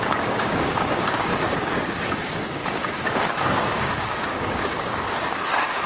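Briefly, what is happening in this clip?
Skis sliding and turning over soft snow with a steady hiss, mixed with wind on the microphone; the sound slowly fades.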